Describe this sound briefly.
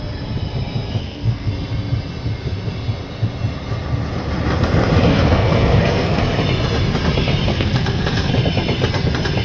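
Express passenger train hauled by a ChS6 electric locomotive passing at speed: it grows louder on approach.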